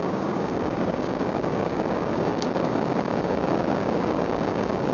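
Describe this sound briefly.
Airbus airliner's jet engines heard from the cabin during the takeoff roll.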